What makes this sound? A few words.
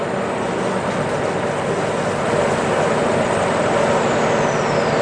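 CNC lathe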